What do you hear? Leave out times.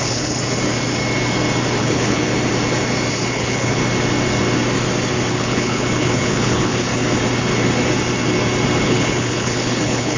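Turbine HVLP spray gun running steadily, a constant motor hum under the hiss of air spraying liquid rubber coating.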